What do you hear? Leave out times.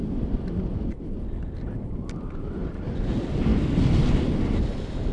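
Rushing air of a paraglider in flight buffeting an action camera's microphone, a loud low rumble that swells and eases in gusts, with a few brief sharp clicks.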